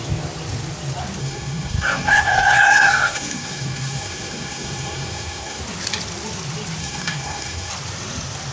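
A rooster crowing once, about two seconds in: a single drawn-out crow of roughly a second, rising, held and dropping at the end, over a faint low background.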